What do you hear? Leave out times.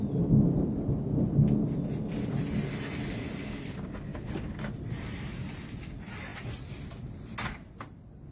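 Thunder rolling over rain.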